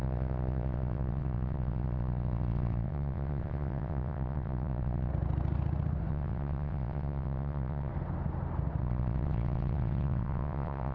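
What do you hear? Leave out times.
Harley-Davidson Sportster 883's air-cooled V-twin running on the road, heard from the rider's seat. The exhaust note changes several times as the throttle opens and closes.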